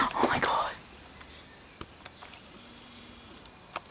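A breathy, whispered voice for about the first second, then a quiet room with a few faint clicks.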